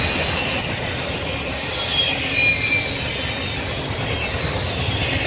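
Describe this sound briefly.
Double-stack intermodal freight cars rolling past: a steady rumble of steel wheels on rail, with clicking over the rail joints and thin, wavering wheel squeal.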